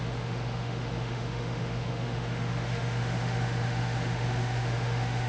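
Heat pump outdoor unit running in cooling: a steady compressor hum with condenser fan noise. The system is low on refrigerant, which its high superheat shows and which it is about to be charged for.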